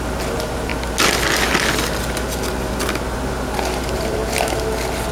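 Lettuce leaves crinkling and rustling as they are handled and pushed into thin plastic cups, in a short burst about a second in, with a few light taps later.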